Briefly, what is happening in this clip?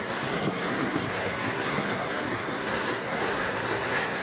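Freight train of open-top hopper cars rolling steadily past: continuous rumble and rattle of steel wheels on rail, with scattered knocks from the wheels and couplings.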